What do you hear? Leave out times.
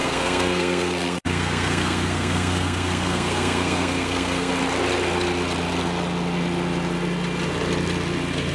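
Stand-on commercial lawn mower's engine running steadily while it mows overgrown grass.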